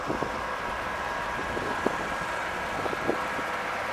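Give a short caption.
Steady outdoor background hum with a few faint steady tones.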